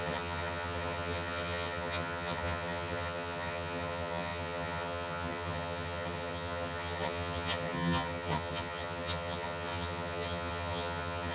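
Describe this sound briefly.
Eating grilled fish: scattered sharp clicks of chewing and lip smacks.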